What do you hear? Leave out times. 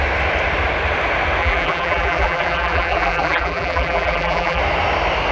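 Airbus A319's twin CFM56 turbofan engines running steadily as the airliner rolls slowly along the runway.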